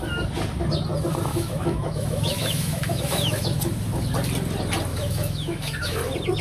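A pen of young chickens calling throughout: many short, falling high peeps mixed with lower clucks, over a steady low hum.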